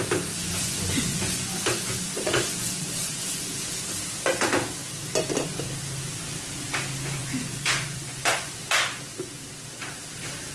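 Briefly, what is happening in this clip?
A cooking utensil stirring breadcrumbs into a sauce in a nonstick frying pan on the stove, with irregular scrapes and taps against the pan.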